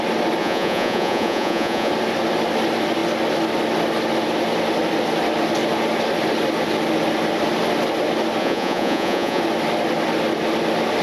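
Steady, unchanging whir of a stove's range hood exhaust fan, a constant motor hum under a smooth rush of air.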